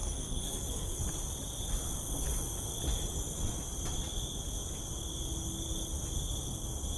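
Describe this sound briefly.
A steady chorus of insects calling without a break at several high pitches, over a low rumble.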